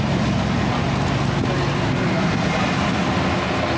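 Classic cars driving slowly past at low speed, their engines running steadily.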